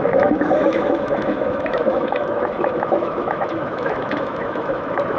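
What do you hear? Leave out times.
Underwater noise picked up by a diver's camera: a continuous rush and gurgle of water.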